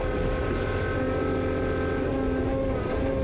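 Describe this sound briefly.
Cat 390F excavator's diesel engine running under heavy load with the hydraulic pump whining. Its steady tones shift slightly in pitch as the hydraulics work.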